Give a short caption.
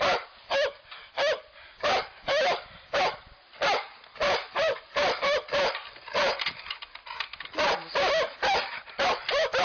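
Old English sheepdog barking in play.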